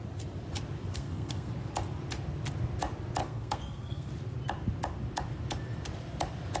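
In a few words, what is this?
meat cleaver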